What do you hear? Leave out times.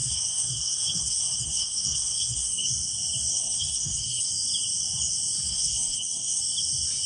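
Night chorus of crickets and other insects: a steady, high-pitched chirring with no break. Faint low rustling and small knocks sit underneath.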